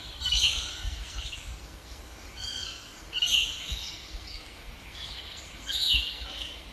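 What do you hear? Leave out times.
Newborn lion cubs mewing.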